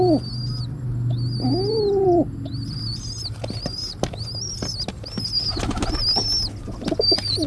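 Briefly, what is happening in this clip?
Rock pigeons at the nest.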